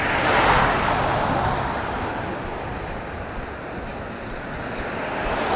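Two cars passing, one after another: tyre and road noise swells and fades, the first peaking about half a second in and the second near the end.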